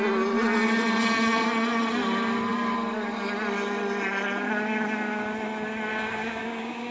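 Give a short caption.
The small engines of several radio-controlled racing boats running at high revs, their pitches overlapping and wavering as the boats go through the turns.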